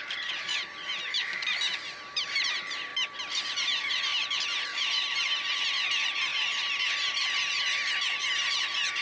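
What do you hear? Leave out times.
Gull colony calling: a dense din of overlapping harsh squawks from many black-headed gulls.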